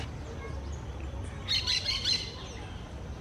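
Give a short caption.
Orange-chinned parakeet calling with high-pitched chattering notes.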